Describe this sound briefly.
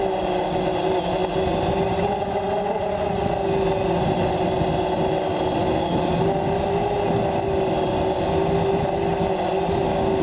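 DJI Phantom quadcopter's motors and propellers whining steadily in flight, recorded close up on the drone itself; the pitch wavers slightly as the motors adjust.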